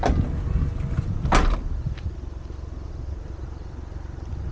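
Suzuki Jimny driving on a gravel track: a steady low rumble of engine and tyres, with two sharp knocks near the start, the second the louder, about one and a half seconds in.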